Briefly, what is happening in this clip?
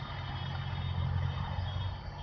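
Busy city street traffic: motor vehicles running close by.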